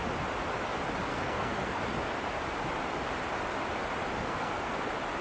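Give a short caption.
Rocky mountain river rushing over a boulder-strewn bed.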